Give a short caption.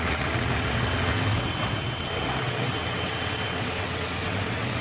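Mahindra CJ500 jeep engine running at idle.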